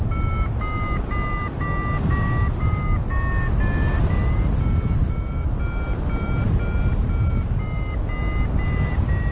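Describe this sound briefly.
Paragliding variometer beeping in a quick train of short beeps whose pitch rises and falls with the climb rate, signalling lift in a thermal, breaking off briefly a few times. Wind rushes over the microphone underneath.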